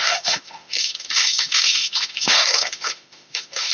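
Plastic wrapper of a hockey card pack crinkling and tearing as it is ripped open by hand, an irregular crackle with one sharp snap about two and a half seconds in.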